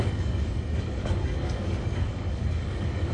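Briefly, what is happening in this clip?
Empty coal hopper wagons of a freight train rolling past close by: a steady heavy rumble of wheels on rail with wheel clatter, a few sharp clanks, and a faint steady high ringing over it.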